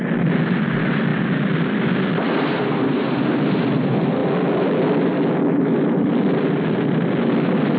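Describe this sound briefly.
Rocket engine at lift-off.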